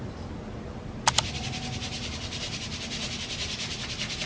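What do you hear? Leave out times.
Seasoning shaker in use.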